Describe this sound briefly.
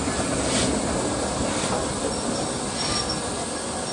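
Passenger carriage of a steam-hauled heritage train rolling slowly through a station.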